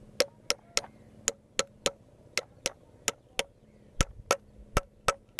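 Steel hammer striking a power tiller clutch release bearing seated in its lever, steel on steel: about three quick blows a second, unevenly spaced, with a couple of heavier thudding blows in the second half.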